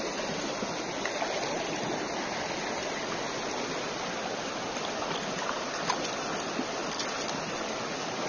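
Shallow rocky stream rushing steadily over stones, with a few faint clicks in the second half.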